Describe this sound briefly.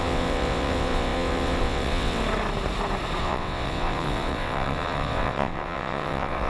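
In-car sound of an MG Lola EX257 sports prototype's turbocharged 2.0-litre four-cylinder engine at racing speed, with heavy wind rush.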